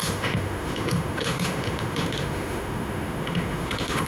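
Small, irregular metallic clicks and taps as the lid clamp of a rock tumbler barrel is fitted and tightened by hand, its nut and threaded rod worked through the bracket. A little cluster of clicks comes about one and a half seconds in.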